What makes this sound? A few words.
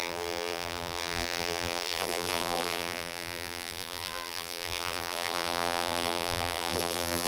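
ocean waves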